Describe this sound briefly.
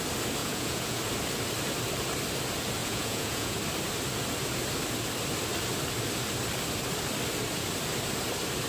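Steady rush of a rocky mountain stream, water running over and between boulders.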